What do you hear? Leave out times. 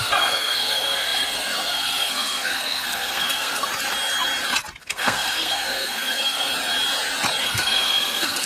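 Milwaukee M18 cordless heat gun running steadily, a fan whir with a thin high whine, heating vinyl stickers on plastic panels to soften the adhesive for peeling.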